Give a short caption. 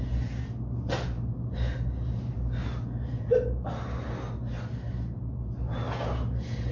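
A man gasping and panting through his mouth, a string of short, noisy breaths, his mouth burning from a very hot sauce.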